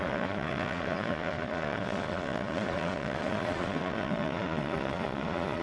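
Steady hum and rumble of bakery machinery running: the motor-driven turning tray of a rotary bread oven and a dough machine, with a low drone and a higher hum that do not change.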